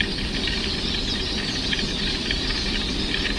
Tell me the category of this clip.
Soundscapes > Nature